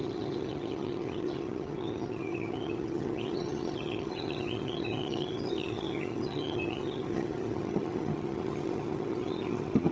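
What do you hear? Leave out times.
A steady mechanical hum throughout, with birds chirping in short bursts at several points and a few sharp clicks scattered through, the clicks fitting a computer mouse being clicked as web pages are changed.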